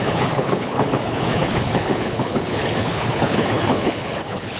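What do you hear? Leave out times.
A 15-car JR East Tokaido Line local train, E233 series cars in front and E231 series at the rear, running into the station close by: wheels clattering over rail joints and points.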